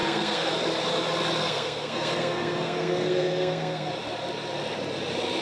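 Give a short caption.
Polaris RZR XP 900 side-by-side's twin-cylinder engine running hard and steady as the machine drifts in circles on wet pavement, with the engine pitch shifting a little as the throttle is worked.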